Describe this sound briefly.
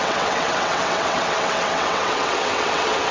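Kubota ARN460 combine harvester's diesel engine running steadily close up.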